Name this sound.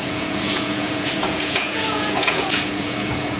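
drain plug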